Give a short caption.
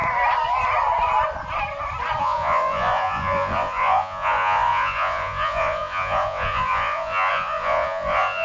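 A pack of rabbit-hunting beagles baying continuously, several dogs' voices overlapping: the pack giving chase on a rabbit's track.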